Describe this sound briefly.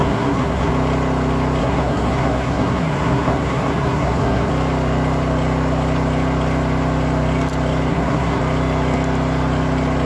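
Small gasoline engine of a hydraulic log splitter running steadily at speed.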